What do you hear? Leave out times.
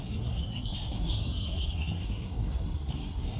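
Outdoor ambience: small birds chirping and trilling in short phrases throughout, over a steady low rumble.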